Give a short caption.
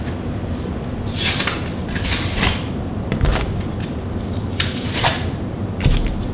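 Cardboard backing of a battery blister pack being torn and peeled apart by hand.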